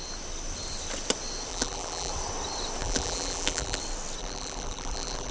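Insects chirping in a steady pulsing drone over a low rumble, with several sharp taps scattered through it: a weaver bird pecking at a vehicle's side mirror.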